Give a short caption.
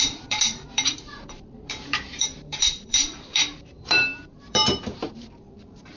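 A spoon clinking and scraping against glass bowls while ingredients are scooped into a glass mixing bowl.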